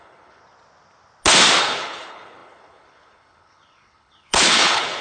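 Two very loud rifle shots, about three seconds apart, from an AR-15 in 5.56/.223 fitted with a muzzle brake, each ringing off in a long echo.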